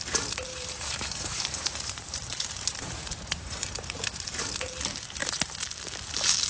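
French fries frying in a pan of hot oil: a steady sizzle with many small crackles and pops.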